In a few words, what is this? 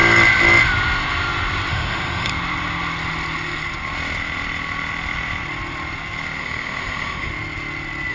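motorcycle engine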